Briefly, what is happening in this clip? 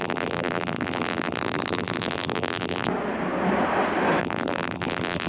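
A-10 Thunderbolt II jets flying past, the whine of their twin TF34 turbofans falling in pitch as each one passes, with abrupt jumps in loudness between passes.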